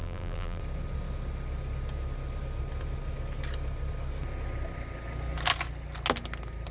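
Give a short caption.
A car's engine runs low and steady while its tyre rolls over plastic toys and toothpicks on asphalt, with clusters of sharp cracks and crunches as they break.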